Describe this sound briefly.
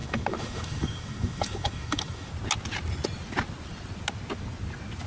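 Scattered light metallic clicks and taps as ring-terminal cable lugs, lock washers and nuts are fitted and tightened onto a power inverter's terminal studs, at irregular intervals.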